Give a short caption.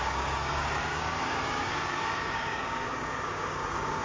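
The 1983 Chevrolet Kodiak C70 fire truck's 6.0-litre V8 gasoline engine running steadily.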